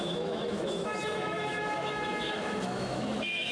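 A vehicle horn sounds in one long, steady blast of about two and a half seconds, starting a little over half a second in. A second horn-like tone of a different pitch starts near the end, over a murmur of background voices.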